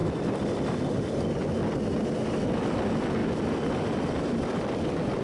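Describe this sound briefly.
Triumph Sprint ST 1050 three-cylinder engine running at a steady cruise, mixed with wind rushing over the microphone while riding.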